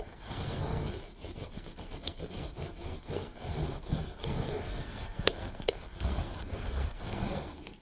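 Small foam roller rolling back and forth over epoxy-wetted glass cloth on a plywood panel: a quiet rubbing that swells with each stroke as the roller consolidates the cloth and drives out air bubbles. Two short sharp clicks in the second half.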